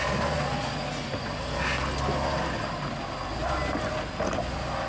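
Lifted Chevrolet Suburban's engine running under load as the truck crawls over rocks and loose dirt, a steady low rumble.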